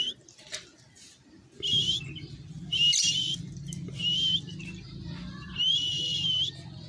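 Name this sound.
budgerigar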